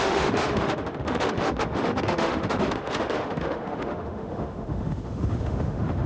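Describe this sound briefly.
Wind buffeting the microphone on a moving boat, over the rush of water along the hull and wake. The gusts swell and fade.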